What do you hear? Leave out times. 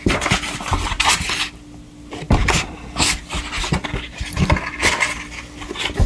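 Hardcover book being handled and turned over in the hands: irregular rustling and scraping, with a few soft knocks.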